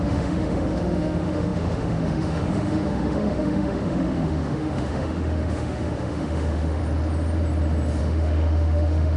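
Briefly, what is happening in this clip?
Cummins ISC diesel engine of a 1999 Nova Bus RTS, heard from the back of the bus: its note falls as the bus slows.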